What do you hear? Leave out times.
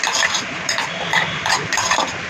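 A steel spoon clinks and scrapes against a thin aluminium bowl as sweet corn kernels are stirred. The taps are quick and irregular, and now and then the bowl rings briefly.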